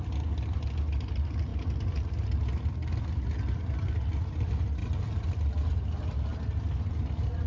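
Drag racing car engine idling loudly with a steady low rumble.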